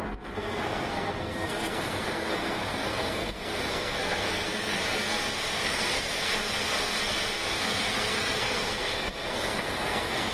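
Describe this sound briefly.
Air rushing through and around the cockpit of an MDM-1 Fox aerobatic glider in flight: a loud, steady noise with no engine, broken by a few brief knocks.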